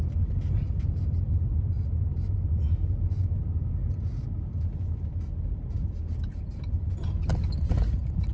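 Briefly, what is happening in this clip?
Steady low road and engine rumble inside a moving car's cabin, with a few short knocks and rattles.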